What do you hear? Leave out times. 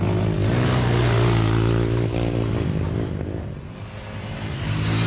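Sport quad ATV engines revving as racers pass one after another, the pitch climbing and dropping with throttle and gear changes.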